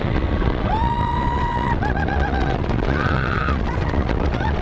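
Heavy wind buffeting the microphone on a moving roller coaster, with riders screaming over it: one long held scream about a second in, then shorter wavering yells.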